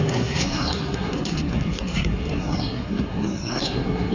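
A small bird chirping: a few short, high chirps that fall in pitch, over a steady low hum, with a few light clicks.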